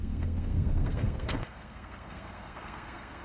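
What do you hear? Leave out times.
Kei van engine and road rumble heard inside the cabin, with a few scattered clicks.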